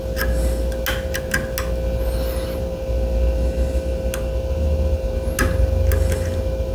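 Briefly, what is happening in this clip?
Lock pick and tension wrench working the pins of a Medeco lock cylinder held in a vise.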